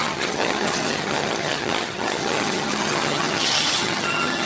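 Tosaden 600-series streetcar running on street track, heard from inside the car: steady wheel-on-rail and running noise. A few faint high tones come in near the end.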